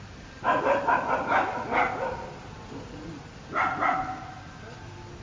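An animal calling: a quick run of short pitched calls lasting about a second and a half, then two more short calls about three and a half seconds in.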